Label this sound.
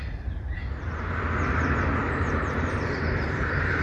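birds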